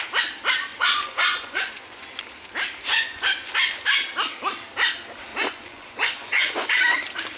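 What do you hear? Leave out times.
A puppy lapping and licking food off a plastic lid.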